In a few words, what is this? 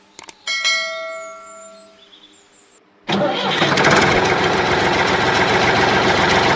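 tractor engine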